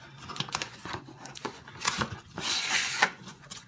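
Corrugated cardboard box flaps being handled and pulled open: small scrapes and taps, then a louder rasp of cardboard rubbing on cardboard about two and a half seconds in.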